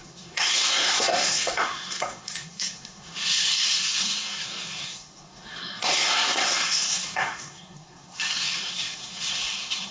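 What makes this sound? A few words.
soil pouring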